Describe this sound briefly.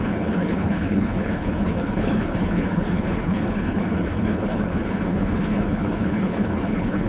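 Steady, unbroken mechanical drone with a strong low hum.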